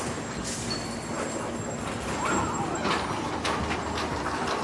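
Roller coaster car rumbling along its steel track, with a few sharp clacks.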